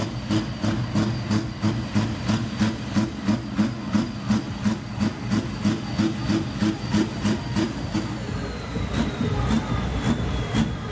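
Heavy tractor diesel engine idling with a lumpy, regular beat about three times a second, under a thin high whine that slowly falls in pitch.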